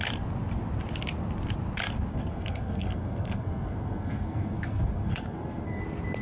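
Irregular mechanical clicks and snaps from a Pentax LX 35 mm film camera as its controls are worked by hand, about a dozen in all at uneven spacing, over a steady low background rumble.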